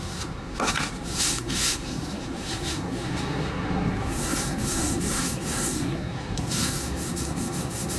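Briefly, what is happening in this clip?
Rubber ink brayer rolled back and forth over an inked plywood woodcut block, a rubbing sound in repeated passes, with a few sharp clicks along the way.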